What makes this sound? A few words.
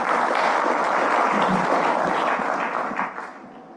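audience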